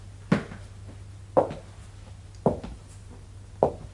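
A slow, even series of short knocks or clicks, about one a second, four in all, over a steady low hum.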